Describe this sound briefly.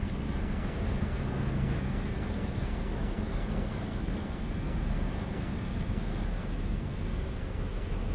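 Steady road noise inside a car at highway speed: a continuous low drone of tyres and engine.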